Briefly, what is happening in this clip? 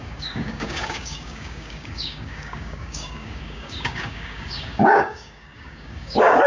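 German Shepherd barking in short, loud bursts.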